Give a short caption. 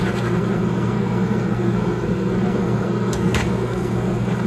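A steady motor hum, with scattered sharp clicks of a metal mesh skimmer knocking against a frying pan and a plastic colander as boiled chicken feet are scooped out.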